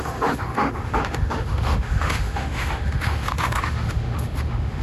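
Shepherd-type dog panting hard with its mouth open, quick breaths in and out at about three a second.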